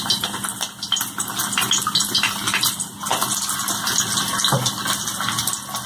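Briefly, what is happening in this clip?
Egg-coated fish cutlets shallow-frying in hot oil: a steady sizzle with frequent small crackles and pops.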